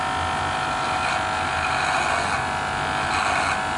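Corded electric hair clipper running steadily.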